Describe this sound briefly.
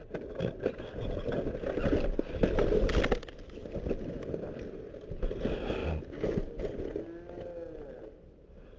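Trek Session 9.9 downhill mountain bike ridden fast down a dirt trail: a steady rush of tyres on loose dirt with the bike rattling and knocking over bumps.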